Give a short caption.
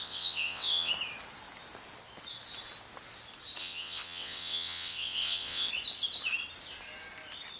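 Songbirds singing: quick phrases of high, warbling notes, several in a row with short pauses between them.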